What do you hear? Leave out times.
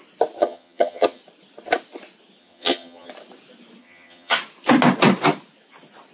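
Scattered plastic clicks and knocks as a hand-held red plastic data acquisition box with cable connectors plugged in is handled.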